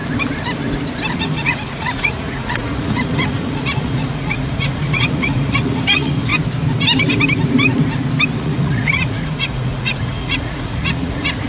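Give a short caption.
Chorus of wild animal calls: many short, rapid high-pitched calls repeating throughout, over a steady lower chorus of calls.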